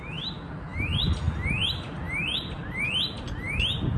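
Male northern cardinal singing a run of rising whistled notes, six in a row, about one every two-thirds of a second.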